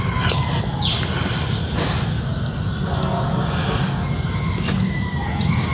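A steady high-pitched insect trill with a low background hum, and a few faint clicks and rustles as a hand sorts through dry, crumbly snail egg clutches in a plastic basket.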